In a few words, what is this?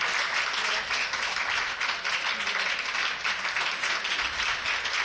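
crowd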